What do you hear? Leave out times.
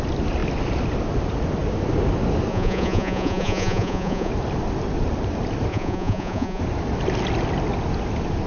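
Small waves lapping and washing in over wet sand at the shoreline, coming as several soft splashing swells over a steady low rumble.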